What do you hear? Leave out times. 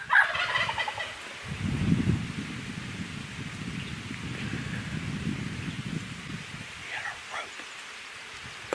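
Wild turkey calling in three bursts.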